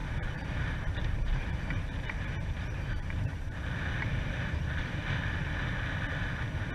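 Wind rushing over the microphone of a camera on a moving bicycle: a steady low rumble with a hiss above it and a few faint ticks.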